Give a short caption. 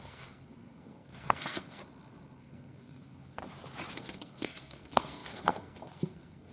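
Paper pages of a printed instruction manual being turned and handled, rustling faintly in several short bursts with a few sharp clicks among them.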